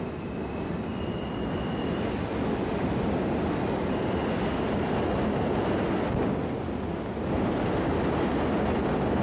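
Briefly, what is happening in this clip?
R160B subway train (Alstom propulsion) pulling out of an elevated station and accelerating.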